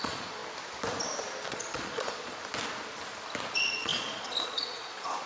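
A basketball bouncing on an indoor court in irregular thumps during pickup play, with brief high-pitched squeaks of sneakers on the floor.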